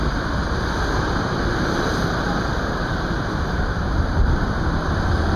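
Street traffic noise from cars and motorbikes: a steady, even rush with a heavy low rumble.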